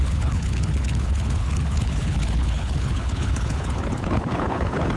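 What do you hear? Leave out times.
Harley-Davidson chopper motorcycles running with a deep low rumble.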